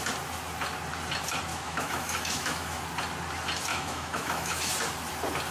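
Light, irregular clicking and ticking from small machinery and hand work on a factory floor, several clicks a second, over a steady low hum.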